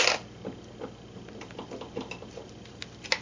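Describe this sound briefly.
Handling noise of a clamp meter and heavy battery cables.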